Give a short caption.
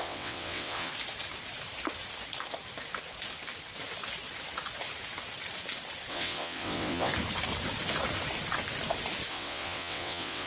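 Steady rain falling, with many individual drops striking close by as scattered sharp ticks.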